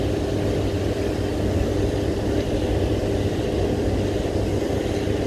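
Steady low rumble from a hydroelectric dam and its rushing outflow, with a constant hum running through it.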